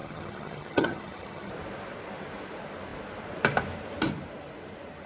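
Sharp clicks and knocks as a hanging lamp's square ceiling plate is pressed and fitted into place against the false ceiling: one about a second in, then three in quick succession a little past halfway, over a steady background hiss.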